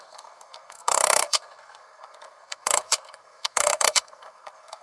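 Sharp metal-on-metal blows, a few at a time with pauses between: a hammer striking a handlebar tube used as a drift to drive a main bearing onto a moped crankshaft.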